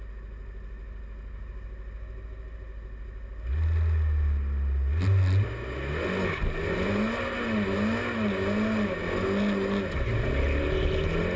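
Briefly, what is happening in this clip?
Subaru Impreza's flat-four engine idling.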